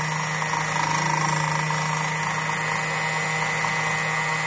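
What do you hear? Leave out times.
Motor of a Jensen Micro-Dial key code cutting machine running steadily with a hum and a high whine.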